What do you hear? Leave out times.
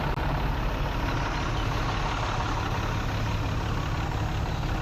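Four-wheel drive's engine running steadily, with an even low hum under a constant wash of vehicle noise.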